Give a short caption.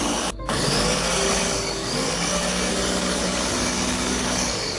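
Electric bowl-type food chopper running, its blades mincing onion, garlic, ginger and chillies. The motor whine dips and spins back up several times.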